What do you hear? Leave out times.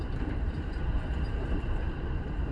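Shinano Railway SR1 series electric train running on the line, heard from inside the train: a steady rolling rumble of wheels on rail.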